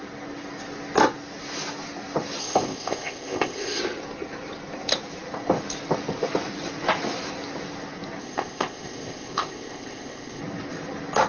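Two steel-tip darts thudding into a sisal bristle dartboard, one about a second in and one near the end. In between comes a run of small clicks and scrapes as the darts are pulled out of the board and handled.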